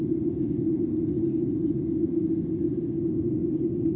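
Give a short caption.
Steady cabin drone of a Boeing 737 airliner on approach: jet engine and airflow noise heard from a window seat inside the cabin, a deep, even rumble.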